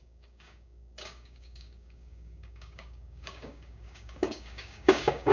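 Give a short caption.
Socket ratchet clicking and metal tools clinking as the 10 mm bolt holding the motorcycle engine's alternator rotor is tightened, the rotor held with a strap wrench. Scattered light clicks.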